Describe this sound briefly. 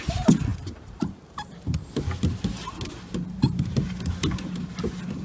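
Small pets moving about: light pattering, scraping and scattered knocks and clicks from paws and claws on hard surfaces, with no steady sound.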